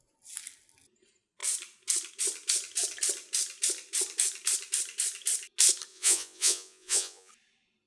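Hand-pump spray bottle misting water over piped choux pastry batter before baking, so the shells bake with a crisp surface. It gives a rapid run of about seventeen short squirts, roughly three a second, with a brief pause about five and a half seconds in.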